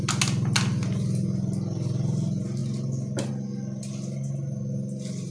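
A steady low drone with a few sharp clicks of kitchen scissors snipping small fish.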